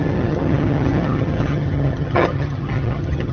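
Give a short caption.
Busy street traffic heard from inside a slow-moving car: a steady engine hum and street noise.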